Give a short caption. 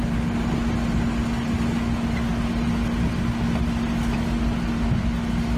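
Scania OmniCity bus under way, heard from inside the passenger saloon: its diesel engine runs with a steady, unchanging hum over low road rumble.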